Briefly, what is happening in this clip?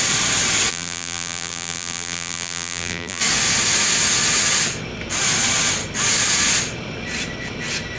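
Electric motors and plastic gearing of a Lego Technic 9398 crawler whining as it drives slowly on tracks, in long runs with a few brief stops.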